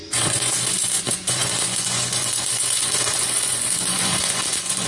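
Stick-welding arc crackling steadily as a flux-coated rod lays a weld on steel square tubing, with a low steady hum underneath. The arc strikes about a third of a second in.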